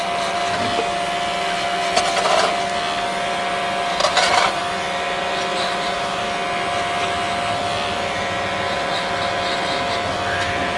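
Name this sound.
hair clipper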